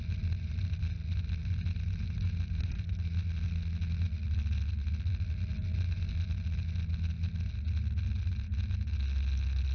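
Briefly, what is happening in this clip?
Moped engine running steadily as it rides along, a low drone that shifts slightly with the throttle, mixed with road and wind noise.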